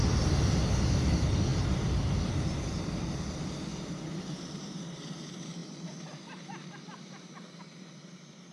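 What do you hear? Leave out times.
Superconducting MRI magnet's liquid-helium cryostat failing in a rapid warm-up.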